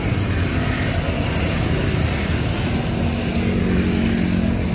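Steady rumble of motorcycle traffic on the road beside a street-food stall, with a low engine hum coming in near the end.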